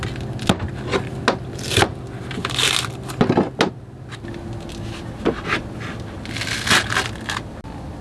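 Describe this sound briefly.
Claw hammer striking and prying the fibrous husk off a coconut: irregular sharp knocks mixed with scraping and ripping of husk fibres, with a steady low hum underneath.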